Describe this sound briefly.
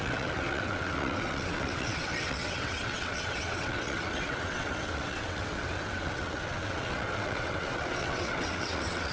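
A train passing close by.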